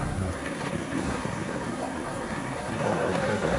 France, Ille, a balcony at the opera / un balcon à l'opéra - A balcony at the opera / un balcon à l'opéra
Another 'hybrid' mix between natural sources and human sounds (acoustic as well as electroacoustic).
Unidentified orthoptera, small canal, radio/tv opera, kitchen noises & voices, passing cars, church bells...: it's 10 pm and i'm enjoying the night.
Ille-sur-Têt, France, 16 September 2010